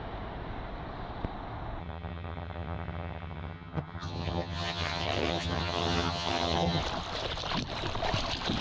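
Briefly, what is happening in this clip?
Water rushing and splashing past a surfboard, with wind noise on an action camera's microphone held just above the water.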